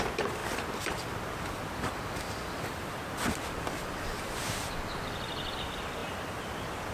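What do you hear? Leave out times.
Folding camp chair being put together: a quick run of sharp clicks and knocks as its metal frame poles snap into place.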